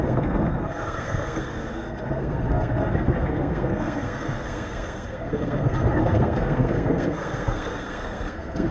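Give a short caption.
A diver breathing underwater through a regulator.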